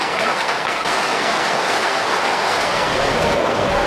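Machinery running with a steady mechanical clatter.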